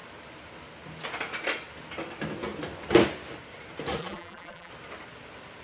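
Several knocks and clatters of hard objects being handled, in short clusters, the loudest about three seconds in, over a steady hiss.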